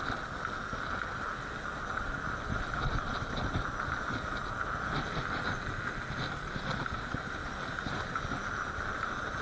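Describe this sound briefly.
Bicycle rolling over packed snow and ice: a rough, continuous rumble from the tyres and frame, with scattered knocks and rattles from bumps, over a steady high hum.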